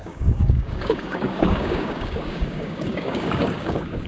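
Kayak paddle dipping and splashing through water, with water pattering off the blade, and wind rumbling on the microphone near the start.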